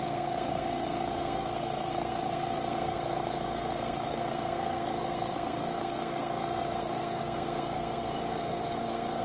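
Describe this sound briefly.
Makita MAC700 oil-lubricated air compressor running steadily with its air valve shut, pumping up its tank. It is a continuous, even hum with no pauses: the compressor is building tank pressure toward its cut-out.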